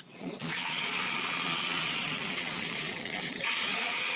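Handheld angle grinder with a freshly fitted grinding disc running steadily, getting clearly louder about three and a half seconds in.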